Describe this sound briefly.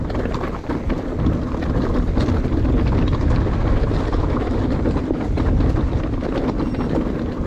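Mountain bike rolling over a rough trail: steady tyre noise and rattle, thick with small clicks and knocks.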